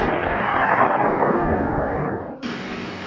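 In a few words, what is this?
tank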